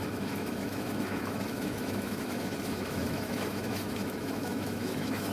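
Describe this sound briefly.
Watery sauce in a nonstick pan heating on a high flame, a steady bubbling hiss as it comes up to the boil.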